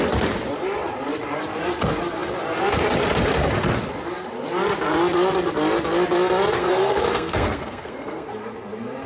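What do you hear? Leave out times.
Turbocharged 2JZ straight-six of a Nissan Silvia S15 drift car revving up and down in repeated surges while it drifts, with tyres squealing and spinning.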